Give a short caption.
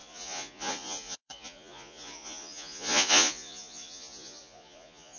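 Small birds chirping in the background, with scattered light knocks and rustles from fuel being pushed into a clay cooking stove.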